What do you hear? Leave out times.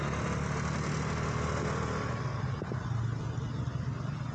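Road vehicle engines passing through a bend, one after another.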